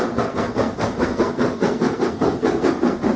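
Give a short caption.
Hunslet Austerity 0-6-0ST steam locomotive working hard with a goods train: rapid, even exhaust beats.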